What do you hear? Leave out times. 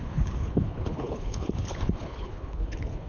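Strong wind buffeting the microphone over choppy water lapping against a fishing kayak's hull.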